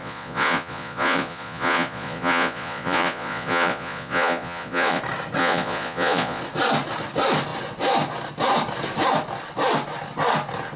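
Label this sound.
hand saw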